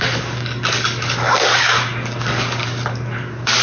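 Things being handled on a table: a few light clicks, a rustling slide of fabric or paper about one and a half seconds in, and a sharp knock near the end as something is set down. A steady low hum runs underneath.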